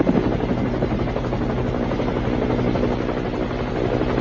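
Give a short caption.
Helicopter flying close by, its rotor blades beating in a rapid even pulse over a steady high whine.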